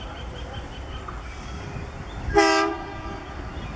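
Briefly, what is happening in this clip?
Diesel locomotive hauling a passenger train, sounding its horn.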